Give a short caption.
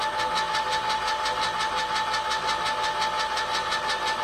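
Hamilton Beach Smooth Touch electric side-cut can opener running.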